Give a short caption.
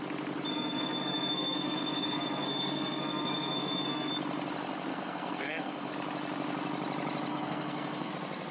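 Volvo Penta MD2010 two-cylinder marine diesel running steadily.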